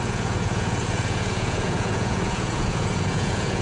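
Small engine of a tracked snow vehicle running steadily while driving along a snowy track.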